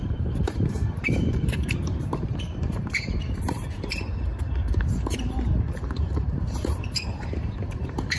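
Tennis rally on a hard court: sharp knocks of racket strings hitting the ball and the ball bouncing, every second or two, with short high squeaks of tennis shoes on the court surface.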